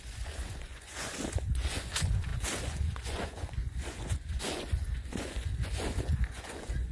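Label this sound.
footsteps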